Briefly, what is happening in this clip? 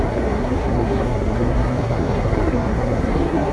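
Neighbouring outdoor heat pump units running.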